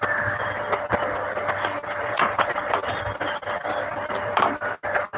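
Four short, sharp knocks or taps, two of them much louder, over a faint steady hum.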